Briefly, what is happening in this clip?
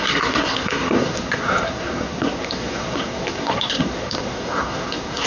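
Close-miked chewing of raw salmon sashimi: irregular wet smacks and clicks of the mouth.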